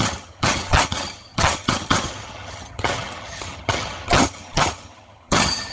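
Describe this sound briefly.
Limited-division semi-automatic pistol firing dozens of sharp shots, mostly in quick pairs, with short pauses between strings.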